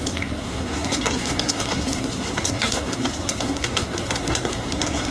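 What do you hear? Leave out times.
Thick hot process soap paste being stirred and scraped by hand in a plastic bowl.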